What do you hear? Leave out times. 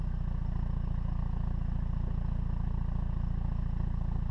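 MG ZR 2.0 four-cylinder turbodiesel heard at the tailpipe through a decat pipe and Scorpion exhaust.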